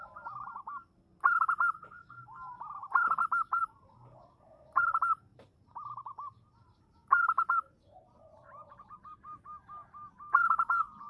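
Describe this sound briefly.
Zebra dove cooing.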